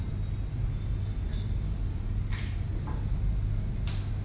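Eggshells being struck with a kitchen knife blade to crack them open: four sharp clicks at uneven gaps of one to two seconds, over a steady low hum.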